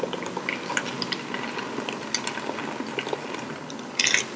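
Thick blended cassava purée pouring from a blender jar into a pot of hot broth, with soft wet plops and small pops throughout. A rubber spatula briefly scrapes against the jar about four seconds in.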